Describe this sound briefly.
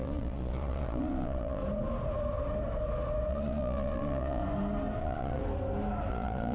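BMW E30's M50B25 non-VANOS straight-six engine revving hard, its pitch rising and falling with the throttle and dropping sharply a few times, heard from inside the car. Tyres squeal as the car drifts.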